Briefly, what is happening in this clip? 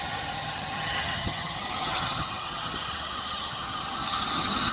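Radio-controlled model jet's turbine running throughout as the jet flies low over the field.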